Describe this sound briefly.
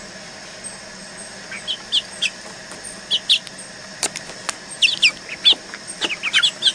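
Young chicken peeping in short, high chirps scattered through, mixed with sharp taps of its beak pecking on wooden deck boards.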